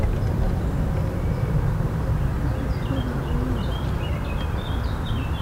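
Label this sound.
bird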